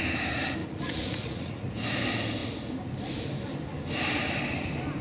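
Three slow, heavy breaths close to the microphone, each about a second long and about two seconds apart, over a low steady hum, with a few faint bird chirps.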